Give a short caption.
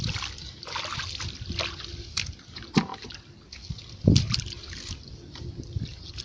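Shallow muddy water sloshing and splashing in irregular bursts as someone wades through it and works a bamboo plunge-basket fish trap.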